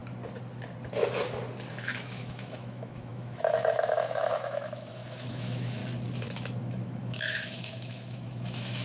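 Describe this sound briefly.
Dry rice and beans being poured and shaken between plastic cups: a rustling, hissing patter of grains in repeated bursts of varying length, over a steady low hum.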